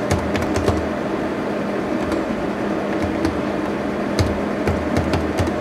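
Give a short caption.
Typing on a computer keyboard: scattered, irregular key clicks over a steady low hum.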